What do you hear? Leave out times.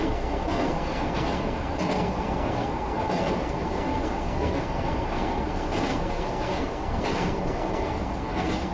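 Hankyu 9000 series electric train running at speed, heard from inside the car.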